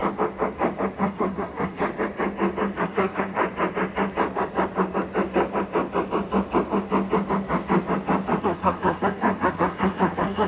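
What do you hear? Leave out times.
Steam locomotive under power, its exhaust beats chuffing in a quick, even rhythm and growing steadily louder as it approaches.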